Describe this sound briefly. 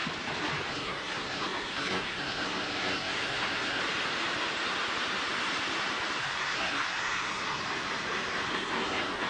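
Union Pacific freight train's boxcars rolling past: a steady noise of steel wheels on rail.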